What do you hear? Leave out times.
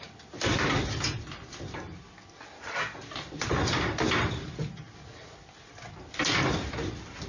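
Wire-mesh cage panel rattling and banging in several loud, sudden bursts as a young lioness tugs at a toy held against the wire.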